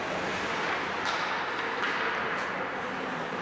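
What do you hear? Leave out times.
Steady echoing noise of an ice hockey game in a rink: skates scraping and gliding on the ice, with a few sharp clicks of sticks and puck.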